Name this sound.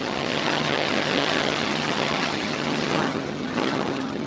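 ocean waves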